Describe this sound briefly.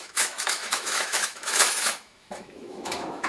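A metal utensil clinking and scraping against a small bowl in quick irregular strokes as an egg yolk is beaten.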